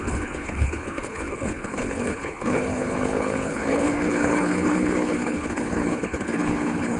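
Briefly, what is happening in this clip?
Dirt bike engine running under way, its revs rising and falling again and again.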